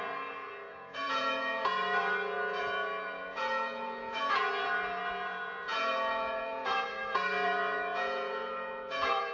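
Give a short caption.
A four-bell church ring in F, all four bells ringing together in a plenum, or solemn full peal. The strikes overlap irregularly and build a continuous clangour of ringing bronze tones.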